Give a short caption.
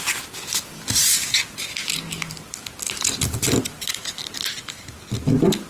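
Origami paper rustling and crinkling as it is folded by hand, with irregular short scrapes as fingers press and run along the creases.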